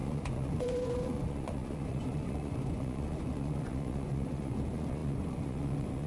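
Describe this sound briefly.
Jet airliner cabin noise in flight: a steady low rush of engines and airflow.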